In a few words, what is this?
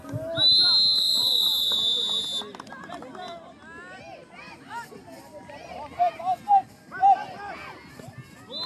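whistle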